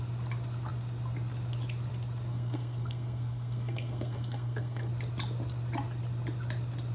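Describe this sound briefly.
Sauce bubbling in a skillet while thick banana ketchup plops in from a squeeze bottle.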